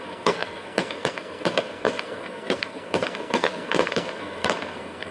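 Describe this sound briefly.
Aerial fireworks going off in quick succession.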